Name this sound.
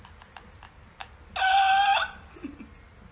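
laughter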